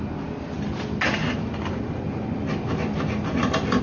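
A marker scratching short marks onto the back of a tile, with one sharp click about a second in and a few lighter ticks near the end.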